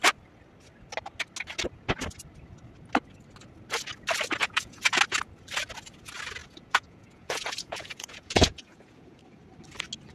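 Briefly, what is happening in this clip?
Scattered knocks, clicks and rustles of things being handled and of someone moving about the rooms, irregular and spread throughout.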